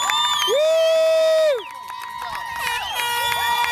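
Sideline spectators cheering: a long, high-pitched "woo" is held for about a second, starting just under a second in. Other voices yell and cheer around it.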